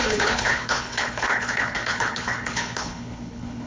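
Sparse clapping from a small audience, about three claps a second, stopping about three seconds in.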